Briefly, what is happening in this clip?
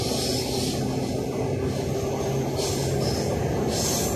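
Interior of a moving AS-02 metro train: a steady hum and rumble of the train running on its rails.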